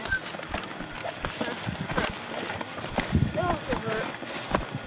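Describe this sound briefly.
Footsteps and rustling of hikers pushing through low shrubs, an irregular run of short brushing and stepping sounds, with a few brief indistinct voices.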